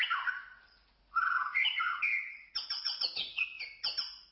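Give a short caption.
White-rumped shama singing: a varied run of phrases with short pauses between them, made of clear held whistles and quick rising and falling notes.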